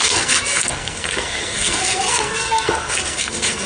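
A ripe tomato being cut against an aruvamanai, the fixed upright iron blade of a traditional cutting board: a few soft cuts and sharp clicks, the strongest about half a second and half a second in. Faint voices run underneath.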